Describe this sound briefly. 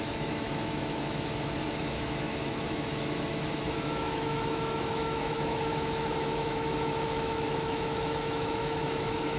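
SCR Comp SCR50M rotary screw air compressor running steadily: a constant whirring hum with several held tones.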